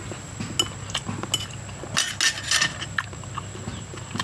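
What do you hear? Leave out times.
Metal spoon and fork clinking and scraping against a ceramic bowl while eating, in irregular sharp clinks, some with a brief ring.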